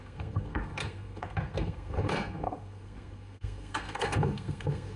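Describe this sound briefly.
Kitchen clatter while preparing food: a metal spoon clinking and scraping against a ceramic bowl, plastic bag rustling, and the lid of a sandwich toaster being pressed and opened, with plates and utensils knocking. The sounds come as separate sharp knocks and short scrapes, one after another.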